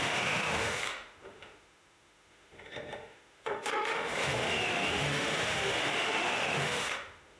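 Cordless drill driving a step drill bit through steel pipe to enlarge a hole. There are two runs of drilling: the first stops about a second in, and the second runs from about three and a half seconds in to about seven and a half, with a few light metal clinks between them.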